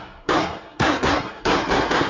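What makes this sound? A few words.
handgun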